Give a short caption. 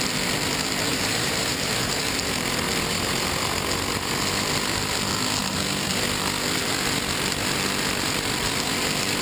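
Dirt track race car's engine under racing load, heard from inside the caged cockpit: loud and continuous, its pitch rising and falling slightly as the car laps the oval.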